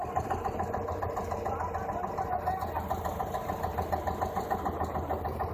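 Old diesel tractor engine idling with a steady, even chug.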